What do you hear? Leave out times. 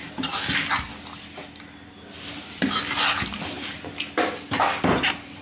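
Steel spoon stirring raw prawns in a thick spice-and-curd marinade in a bowl.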